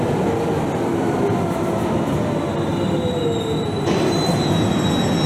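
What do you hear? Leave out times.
London Underground train slowing, its motor whine falling steadily in pitch over rumbling wheel noise.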